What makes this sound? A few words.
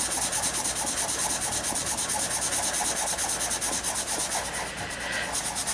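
pencil on paper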